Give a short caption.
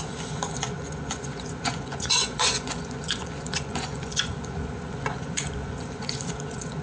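Metal spoon clinking and scraping against a metal bowl of kimchi fried rice, with chewing between the scoops. The clinks come singly and irregularly.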